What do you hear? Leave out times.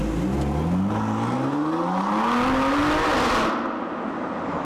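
Ford GT's twin-turbo 3.5-litre EcoBoost V6 being blipped.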